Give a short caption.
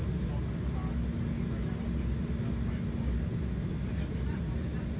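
Cabin noise of an Embraer E190 airliner in flight, heard from a window seat beside the wing: a steady low roar of airflow and its General Electric CF34 turbofan engines.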